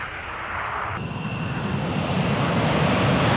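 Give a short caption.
F-15C Eagles taking off in full afterburner, their twin Pratt & Whitney F100 turbofans very loud. The first jet's noise fades steadily as it rolls away.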